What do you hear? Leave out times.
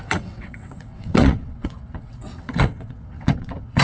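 Irregular knocks, clicks and thuds as the step cover panel and fittings are handled and refitted over the battery compartment.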